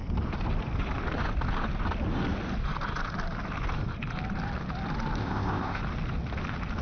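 Wind buffeting the microphone over a mountain bike's tyres rolling fast on loose gravel and rocks, with sharp rattles and clicks from the bike over bumps.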